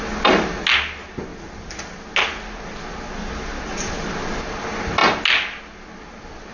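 Snooker balls clicking on a match table: the sharp click of the cue tip on the cue ball and then of ball on ball, about half a second in and again about five seconds in, with a single click between them.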